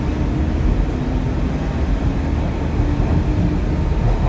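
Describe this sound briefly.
Hanshin 8000 series electric train running on the line.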